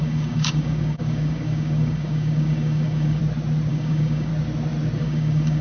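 Two light clicks, about half a second in and again near the end, as tiny plastic miniature spoons are handled and set down on a toy table, over a steady low background hum.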